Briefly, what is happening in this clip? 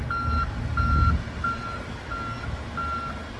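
Diesel engine of a 2015 Kenworth T680 day cab semi-tractor running as the truck moves.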